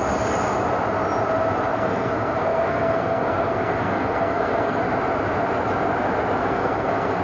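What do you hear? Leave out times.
MTR M-Train subway car running through a tunnel, heard from inside the car.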